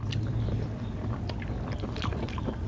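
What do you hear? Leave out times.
Close-up eating sounds of rice mixed with curry eaten by hand: wet chewing and many small lip smacks and mouth clicks, with fingers squishing rice on a steel plate.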